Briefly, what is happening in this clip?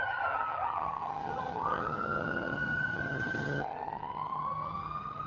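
Fire engine siren wailing, its pitch sweeping slowly up and down.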